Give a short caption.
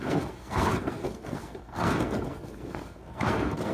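Tent fabric rustling and flapping as it is lifted and shaken out, in about four loud swishes, the last two the strongest.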